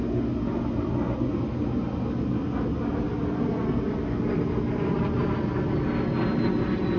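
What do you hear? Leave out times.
An aircraft passing overhead.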